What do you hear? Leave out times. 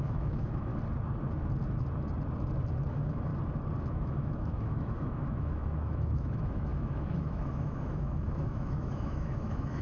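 Steady low road and engine drone inside the cabin of a Chevrolet Astra cruising on a highway at about 85 to 90 km/h.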